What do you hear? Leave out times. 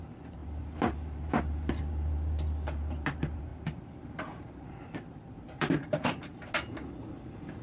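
Kitchen knife chopping potatoes on a cutting board.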